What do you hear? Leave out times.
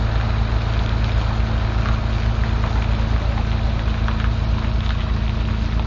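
Heavy haulage truck's diesel engine running steadily, pulling a multi-axle trailer loaded with a tram.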